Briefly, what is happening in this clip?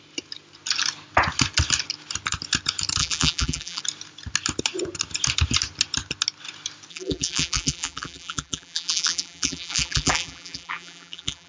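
Typing on a computer keyboard.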